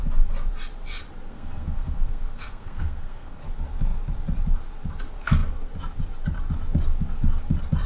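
Staedtler Mars Lumograph 3B graphite pencil scratching on drawing paper in many short, irregular strokes, as dashed stitch lines and laces are sketched.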